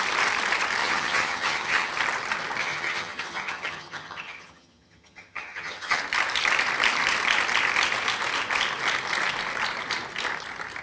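Audience applauding in two stretches, with a brief near-silent break about four and a half seconds in.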